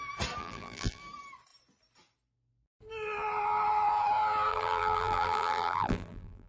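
A green parrot's shrill call, wavering and then held, with two sharp clicks. After a short gap comes a long, steady scream of about three seconds, the loudest sound, which cuts off suddenly with a thump.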